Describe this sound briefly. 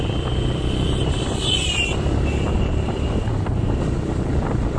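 TVS Raider 125's single-cylinder engine running as the motorcycle picks up speed, with wind rushing over the microphone.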